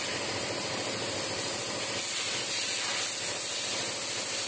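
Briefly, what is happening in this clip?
A steady, loud hiss.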